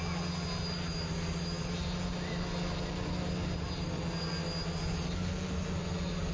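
Steady, loud low mechanical hum that holds unchanged throughout, with faint voices underneath.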